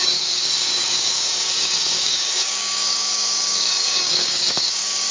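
Angle grinder with a cutting disc running and cutting through a plastic car under tray: a loud, steady, high hiss with a faint motor whine underneath, cutting off suddenly at the end.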